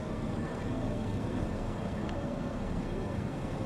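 Diesel locomotive idling in a rail yard: a steady low rumble with faint steady whines above it and a mid tone that sinks slowly.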